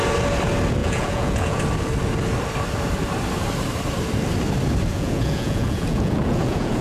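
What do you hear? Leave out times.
Steady wind rushing over the microphone of a camera carried by a skier moving fast down a groomed run, mixed with the hiss of skis on the snow.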